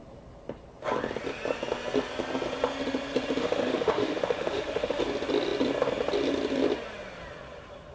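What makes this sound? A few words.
hand mixer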